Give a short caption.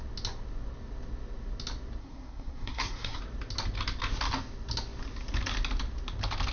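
Computer keyboard keys and mouse buttons clicking: irregular single clicks with a few quick clusters, over a low steady hum.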